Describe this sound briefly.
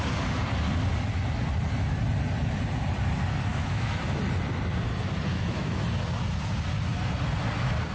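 Jet engines at high thrust.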